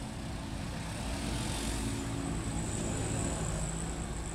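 Road traffic with a vehicle engine running close by, growing somewhat louder through the middle and easing off near the end.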